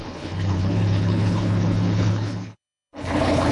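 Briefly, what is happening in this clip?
Lamborghini Gallardo 5.2 FSI naturally aspirated V10 engine just after starting.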